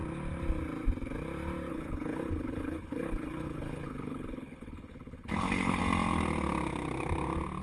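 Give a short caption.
A 450cc four-stroke trail bike's engine revving up and down under changing throttle on a rocky trail, with knocks and clatter from the bike over the rocks.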